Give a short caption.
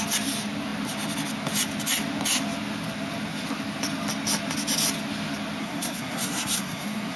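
Graphite pencil scratching on paper in short, irregular sketching strokes over a steady low hum.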